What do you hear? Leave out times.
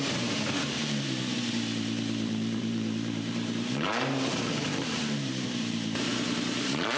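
Exhaust of a 2004 Nissan 350Z's VQ35DE 3.5-litre V6 through a 2.5-inch straight pipe from the Y-pipe back, with no mufflers or resonators.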